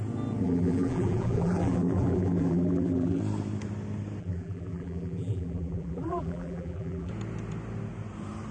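A motor vehicle's engine passing on the road, growing to its loudest about two seconds in and then slowly fading away.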